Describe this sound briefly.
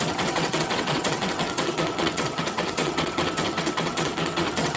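CNY E900 portable computerised embroidery machine stitching out a design, its needle going up and down in rapid, even strokes with a faint steady whine underneath.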